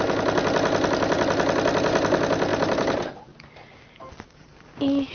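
A Janome sewing machine stitching a seam at a fast, steady stitch rate, stopping suddenly about three seconds in. A few faint clicks follow as the fabric is handled.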